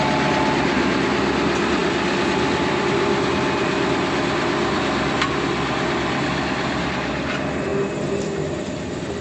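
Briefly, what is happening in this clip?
Claas Jaguar 840 self-propelled forage harvester running while chopping corn for silage, its engine and cutting machinery a steady mechanical noise.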